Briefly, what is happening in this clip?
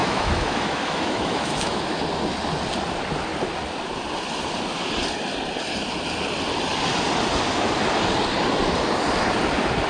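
Small surf washing up on a sandy beach, with wind buffeting the microphone in uneven low gusts.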